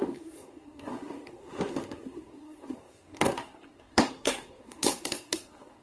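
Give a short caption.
Irregular sharp clicks and knocks of plastic and metal blender parts and tools being handled during disassembly and repair.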